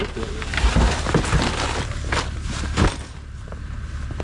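Camping gear being handled at an SUV's open tailgate in snow: a few sharp thumps and knocks as bags are set down, the loudest about three seconds in, with footsteps and rustling in snow. A low steady rumble of wind on the microphone runs underneath.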